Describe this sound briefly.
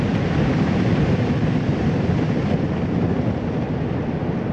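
Volcanic vent erupting, with lava spattering from the crater: a loud, steady rushing noise.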